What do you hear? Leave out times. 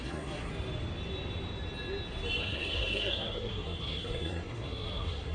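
Steady urban road traffic rumble.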